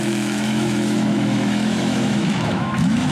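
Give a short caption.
Unlimited-class mud racing truck running flat out down a dirt track, its engine held at a high, steady pitch over a hiss of flung dirt.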